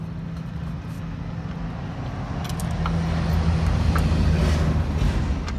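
A big truck going by on a highway: a low engine drone that swells over a few seconds and eases off near the end.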